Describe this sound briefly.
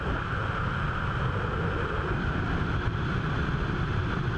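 Freefall wind rushing over the microphone, loud and steady.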